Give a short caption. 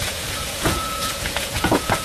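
Kimchi, sliced sausage and cooked rice sizzling faintly in a nonstick frying pan as a wooden spatula and spoon stir them. Irregular clicks and scrapes of the wooden utensils against the pan come in clusters.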